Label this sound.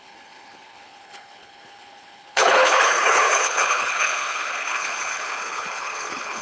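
electric motor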